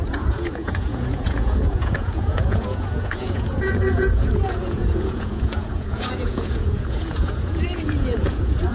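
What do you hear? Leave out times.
Indistinct voices of several people talking nearby, over a steady low rumble.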